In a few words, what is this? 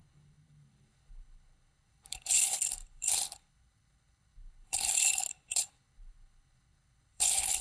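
glass jar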